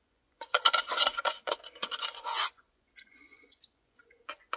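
Plastic spoon scraping the inside of a nearly empty paper ice-cream cup: a dense run of scrapes for about two seconds, then a few lighter scrapes and clicks near the end.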